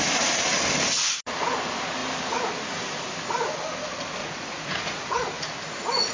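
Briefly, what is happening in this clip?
Automizer automated side-loader garbage truck working the curb: engine and arm running, with several sharp bangs as carts are handled and dumped.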